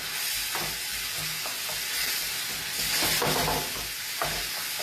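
Cherry tomatoes sizzling in a frying pan over a gas flame, a steady hiss, with a few light knocks and scrapes of a utensil in the pan.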